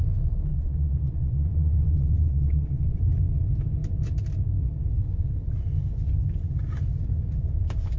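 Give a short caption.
Steady low rumble of a car driving slowly along a paved street, with a few faint clicks.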